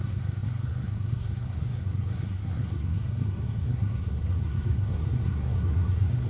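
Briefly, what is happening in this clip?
Diesel locomotive engine running with a steady, loud low rumble.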